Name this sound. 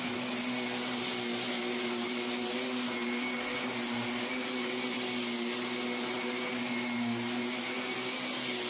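vacuum cleaner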